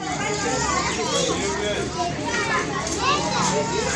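Several voices talking and calling out over one another, many of them high-pitched children's voices.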